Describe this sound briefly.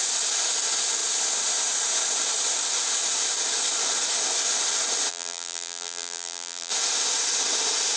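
Longevity ForceCut 62i 60-amp plasma cutter, set to about 50 amps, cutting through 1-inch-thick metal plate: a loud, steady hiss of the plasma arc and air jet. It comes on suddenly as the arc starts and holds even throughout.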